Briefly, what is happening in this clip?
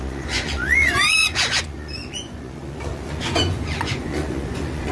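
Rose-ringed parakeets calling.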